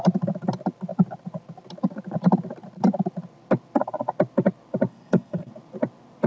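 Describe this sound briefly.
Computer keyboard typing: rapid, irregular key clicks.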